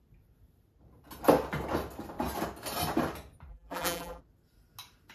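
Cooking oil glugging out of a plastic bottle into a frying pan, in a long spell starting about a second in and a shorter one about three and a half seconds in, with a short click near the end.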